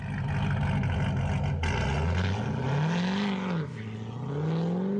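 Chevrolet C7 Corvette's V8 accelerating hard. The engine note climbs, drops at a gear change about three and a half seconds in, then climbs again through the next gear.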